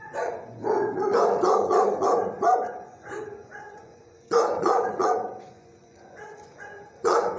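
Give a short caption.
Dogs barking in a shelter kennel, in about six bouts of rapid repeated barks with short pauses between them.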